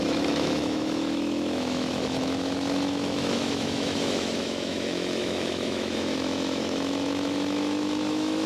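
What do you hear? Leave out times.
Motorcycle engine heard on board while riding, its pitch rising and falling several times with throttle and gear changes, over a steady rush of wind and road noise.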